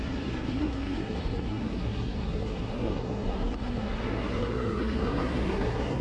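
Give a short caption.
Gabro Stage 3-tuned Aprilia Tuono V4 motorcycle engine under way. Its revs climb steadily and drop back sharply at the shifts, several times over.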